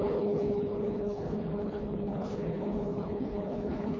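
Steady machine hum with one constant mid-low tone that holds unchanged throughout.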